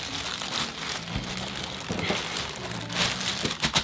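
Plastic courier bag crinkling and rustling as it is handled, with a few sharper crackles about three to four seconds in.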